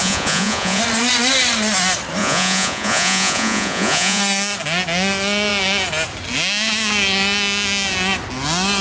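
Dirt bike engines racing at full throttle, their pitch climbing and dropping sharply again and again as the riders shift and work the throttle.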